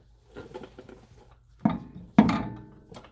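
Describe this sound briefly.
A few sharp metallic clanks with a short ring.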